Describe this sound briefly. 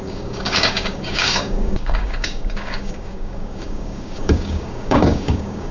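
Metal fittings clicking, scraping and knocking against aluminium extrusion rails as brackets and bolts are fitted by hand.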